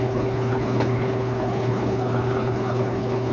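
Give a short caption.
Steady drone of paint-booth machinery: a low hum with a constant higher tone over an even hiss, unchanging throughout.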